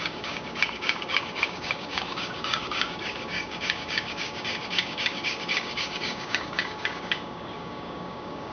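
Garlic cloves being grated by hand, a quick run of rasping strokes about five a second that stops abruptly about seven seconds in.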